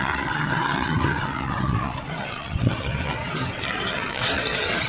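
A tractor engine runs low and steady under a small bird chirping in quick runs of short high notes about three seconds in.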